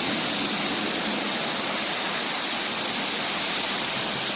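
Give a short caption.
Automatic car-wash machine running: rotating brushes and water spray make a steady rushing hiss.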